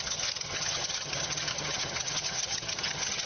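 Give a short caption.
A large fire in a burning wooden outhouse, crackling steadily over a steady low hum.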